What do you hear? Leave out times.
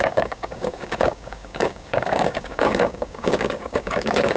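Plastic marker pens clicking and clacking against one another as someone rummages through a set of them, with rustling.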